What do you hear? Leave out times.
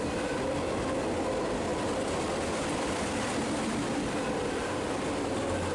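Empty autorack cars of a CSX freight train rolling past close by: a loud, steady rumble of steel wheels on the rails, with a steady tone running through it.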